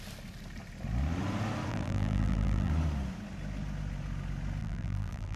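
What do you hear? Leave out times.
Off-road 4x4 engine running at low speed, revving up and easing off several times as the vehicle works through rough terrain.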